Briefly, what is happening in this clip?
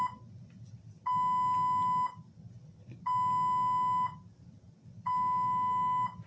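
Alarm on hospital medical equipment beeping.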